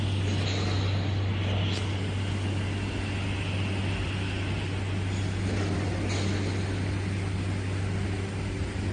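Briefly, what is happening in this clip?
Single-head edge milling machine running, its cutter milling the edge of a steel plate: a steady low motor hum under a constant cutting noise, with a couple of sharp ticks.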